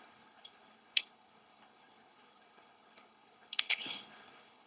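A few faint, sharp clicks at the computer: one about a second in and a quick pair just before four seconds.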